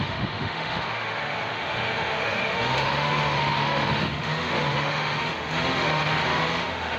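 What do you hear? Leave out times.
Kubota farm tractor's diesel engine working under load as it pushes through brush and small trees, with branches crackling and snapping.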